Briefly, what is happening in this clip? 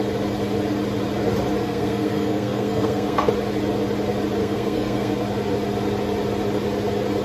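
Thick-cut bacon sizzling in an electric skillet: a steady hiss over a constant low hum.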